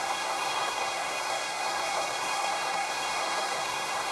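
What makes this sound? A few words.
hair dryer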